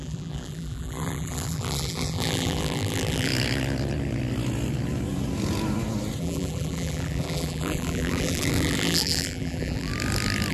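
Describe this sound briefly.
Many off-road dirt bikes racing off a mass start and passing close by, a dense mix of engines revving at once.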